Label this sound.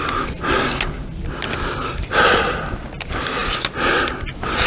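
breathing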